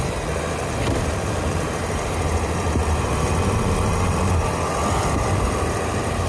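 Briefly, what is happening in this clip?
Volkswagen Amarok V6 4Motion pickup driving slowly through deep snow on Kumho WinterCraft Ice WS31 winter tyres.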